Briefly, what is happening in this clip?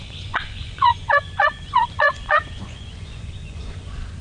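Wild turkey gobbling.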